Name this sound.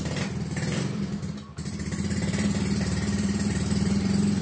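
scooter engine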